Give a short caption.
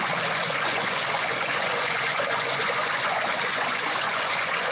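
River current rippling and splashing steadily around a submerged fallen branch: an even, unbroken rush of water.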